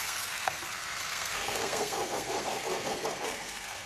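Penang curry paste sizzling in a hot nonstick frying pan as it is stirred with a wooden spatula, with coconut milk being added to it. The sizzle thickens into a coarser crackle for a couple of seconds in the middle.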